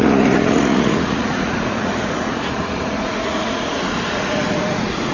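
Jet engine noise from a Boeing 737-800's CFM56 turbofans as the airliner flies past: a steady rumble that eases off slightly after about a second.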